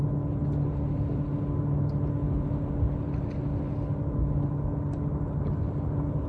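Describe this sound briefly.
Bow-mounted electric trolling motor on a bass boat humming steadily, holding the boat over the spot.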